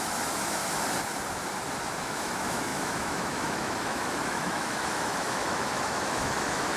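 Steady rush of ocean surf breaking along a rocky shore, heard with outdoor wind.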